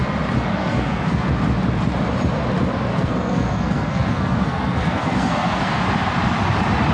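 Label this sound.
crowd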